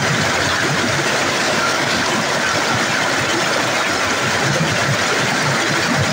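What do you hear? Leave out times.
Small stream cascading over rocks, a steady rushing of water.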